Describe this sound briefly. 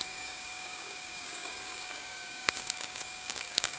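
Small, sharp clicks and taps from tweezers and a plastic solder-paste syringe handled against a circuit board and tile work surface.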